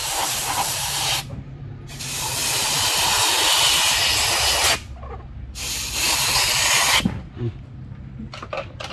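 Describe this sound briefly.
Pressurised spray released in three hissing bursts.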